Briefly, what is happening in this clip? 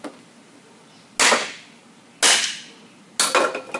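Gladius chopping through a 1.5 by 5/8 inch wooden strip.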